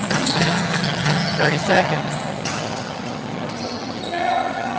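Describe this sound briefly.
A basketball game on a hardwood gym floor: a ball bouncing and dribbling, short high squeaks of sneakers, and players' shouts and voices echoing in the large hall.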